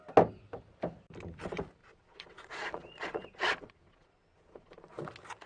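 Irregular knocks and clatter of tools and a plastic PVC cap being handled on a work surface, a dozen or so short sharp sounds with the loudest about half a second in.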